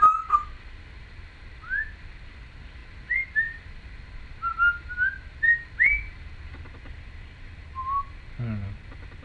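Timneh African grey parrot whistling a string of short, separate notes, several sliding quickly upward in pitch, with pauses between them. The loudest whistle comes right at the start.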